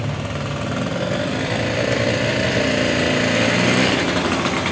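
Small engine of a mini motor scooter buzzing steadily, growing gradually louder as the scooter rides up.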